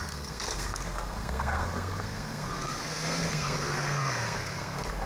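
Off-road SUV engine revving under load on a snowy course. The engine note rises about a second in, climbs higher and holds for a second or so past the middle, then eases off.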